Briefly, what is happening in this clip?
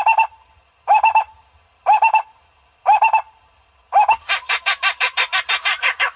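Barbet calls used as a lure track. A fast rattling series comes first.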